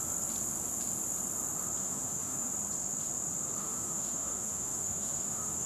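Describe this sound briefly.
Steady, unbroken high-pitched drone of a late-summer insect chorus in hardwood woods.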